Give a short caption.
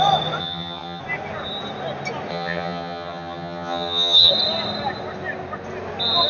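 Sports-hall ambience in a wrestling arena: background chatter of voices with frequent short, high-pitched squeals. A few sharp knocks stand out.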